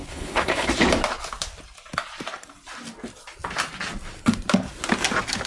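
Scattered clicks, knocks and rustles of a cable being handled and pulled free from an office chair's castors under a desk, with short breathy grunts of effort.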